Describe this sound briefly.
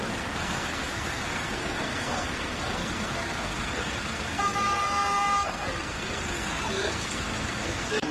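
Busy street noise of passing traffic and voices.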